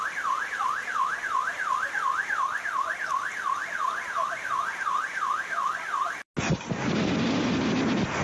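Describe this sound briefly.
A car alarm sounding a steady warbling siren.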